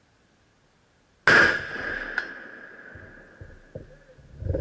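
A single .30-06 rifle shot about one and a half seconds in: one sudden, very loud crack that rings out and fades over a couple of seconds. A second, sharper crack follows under a second later, and a few small knocks and clatter come near the end.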